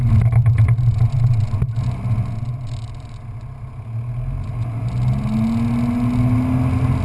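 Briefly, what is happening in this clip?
Engine of an open off-road vehicle running as it drives over sand.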